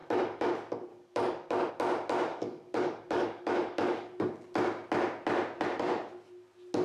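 Soft-faced mallet tapping repeatedly on a Harley-Davidson Sportster's aluminium cam cover, about three blows a second, with a short pause near the end. The cover is being knocked loose from the engine case.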